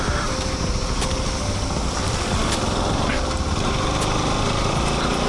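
Bajaj Pulsar NS200 single-cylinder engine running while riding, with a steady wind rumble on the microphone. The engine note changes about three and a half seconds in.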